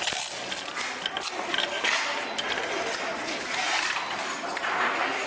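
Adhesive tape pulled off the roll and wrapped around a transformer bobbin on a small winding fixture, a rasping, tearing noise that comes in repeated uneven surges, with a few small clicks of handling.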